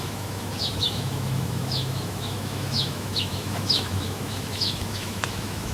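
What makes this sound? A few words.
bird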